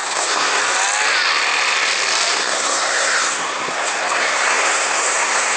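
Weed killer sprayer hissing steadily as it sprays, with a faint wavering hum underneath and a single sharp click a little past halfway.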